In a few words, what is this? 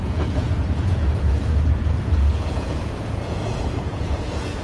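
freight train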